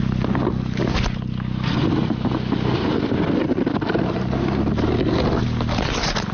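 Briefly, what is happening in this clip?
Small single-cylinder go-kart engine towing a kneeboard over snow.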